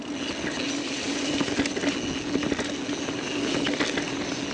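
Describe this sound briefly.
Mountain bike rolling down a dirt woodland trail: a steady tyre rumble on the packed earth, with the bike clattering and knocking over roots and bumps several times, and wind noise on the camera's microphone.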